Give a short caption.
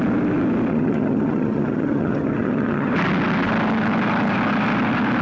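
Race car engines running flat out.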